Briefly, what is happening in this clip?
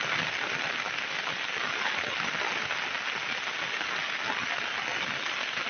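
Steady heavy rain falling, a constant even hiss of drops on wet surfaces.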